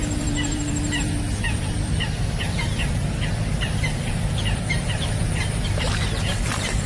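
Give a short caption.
Birds calling with many short, repeated chirps over a steady low wind rumble.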